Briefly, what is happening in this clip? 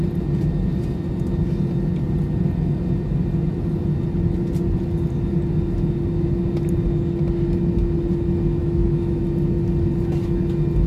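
Steady low drone of an airliner's jet engines at taxi idle, heard inside the cabin, with a constant hum note and a few faint ticks.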